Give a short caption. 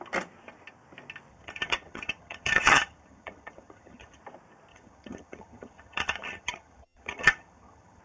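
Irregular clicks and knocks, coming in bunches, as a drain camera's push cable and snare are worked back and forth in a toilet bowl.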